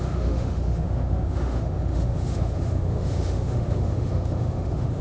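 Steady low rumble of a MAZ-203 city bus engine heard from inside the passenger cabin.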